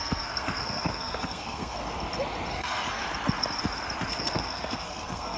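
Horse hooves clip-clopping in an even walking rhythm, about two to three hoofbeats a second, over a steady high jingling.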